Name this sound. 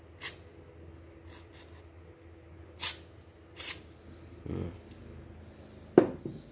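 embroidery machine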